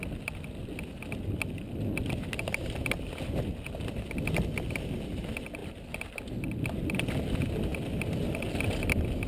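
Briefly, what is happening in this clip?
Mountain bike riding fast down dirt singletrack: tyres on dirt, with rattles and knocks from the bike over bumps and wind rumbling on the microphone.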